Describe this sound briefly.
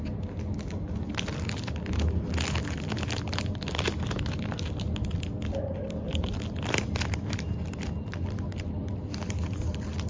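A Pokémon trading-card booster pack's foil wrapper being torn open and crinkled by hand.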